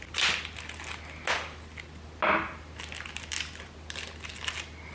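Small wrapper packet crinkling and rustling as it is handled and opened to take out the piston pin lock rings. Three louder crinkles come in the first two and a half seconds, then softer rustling.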